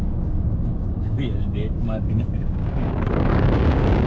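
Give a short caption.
Road and wind noise from a moving car.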